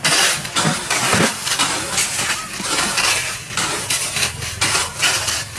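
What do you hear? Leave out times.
Steel shovels repeatedly scraping and digging into a pile of crushed stone gravel, each stroke a crunch and rattle of stones against the blade.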